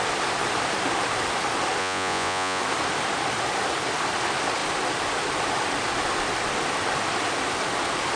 五峰旗瀑布, Jiaoxi Township, Yilan County - Waterfall
Waterfalls and rivers
Zoom H2n MS+ XY